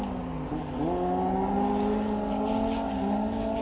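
An engine running with a steady hum. Its pitch dips about half a second in, climbs again around a second in, then holds nearly steady.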